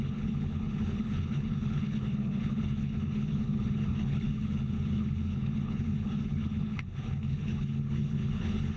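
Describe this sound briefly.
Motorcycle engine running steadily at highway cruising speed, with wind rushing over the bike-mounted microphone.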